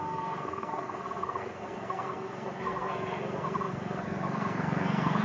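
Low rumble of an approaching WAP-7-hauled express train, growing louder over the last two seconds, with small birds chirping in short repeated calls.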